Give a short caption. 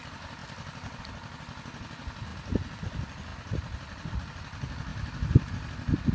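Wind buffeting the microphone in irregular low rumbles and thumps, over a faint steady outdoor hiss.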